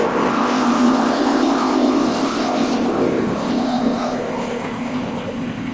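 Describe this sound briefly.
A pack of Legends race cars at racing speed, their motorcycle engines revving up and easing off so that the overlapping engine notes keep rising and falling in pitch.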